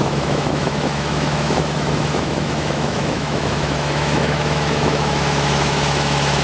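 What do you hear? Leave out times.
Longtail boat's exposed inboard engine running steadily under way, with a broad rush of water and wind.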